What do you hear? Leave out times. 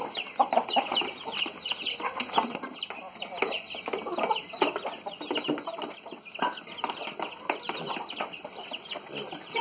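A flock of hens and chicks clucking and peeping while crowding round a feed trough, with many short, high, falling peeps all the way through.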